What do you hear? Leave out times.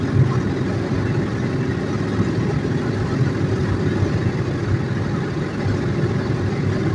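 Steady road and engine rumble inside a car cruising at motorway speed, heard from the cabin.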